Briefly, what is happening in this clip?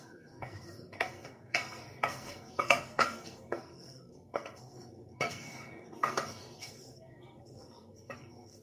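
A spatula scraping and knocking against a stainless steel pan in a string of short, irregular strokes, clearing thick poppy-seed gravy and pointed gourds into a steel bowl.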